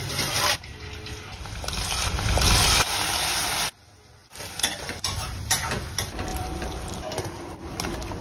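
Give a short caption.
A string of short, abruptly cut kitchen sounds.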